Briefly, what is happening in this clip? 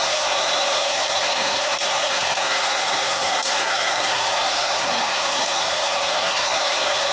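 Small battery-powered motor of a Tree Mendous ornament decorator spinning a plastic ornament ball: a steady whir with a high hum.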